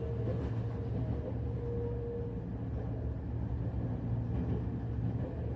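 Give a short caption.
Running sound inside a Shintetsu 5000 series electric train car.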